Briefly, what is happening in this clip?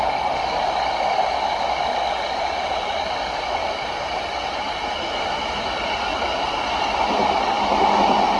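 Electric trains running past on the line.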